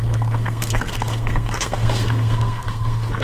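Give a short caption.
Close-up biting and chewing of cooked snail meat in chilli sauce, with many small sharp mouth clicks and smacks throughout, over a steady low hum.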